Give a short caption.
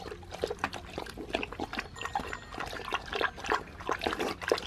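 Siberian husky puppies and an adult husky lapping water from a plastic tub: quick, irregular wet laps and small splashes.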